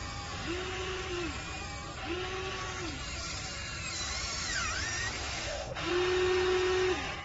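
Electric motors of a Huina 1593 remote-control excavator whining as the boom, stick and bucket move. Each move spins up to a steady pitch, holds, and spins down: three short runs of about a second, then a longer, louder run near the end.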